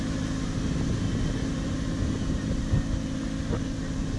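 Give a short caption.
Steady wind rushing over the microphone of a parasailer towed high above the sea, over a steady low drone.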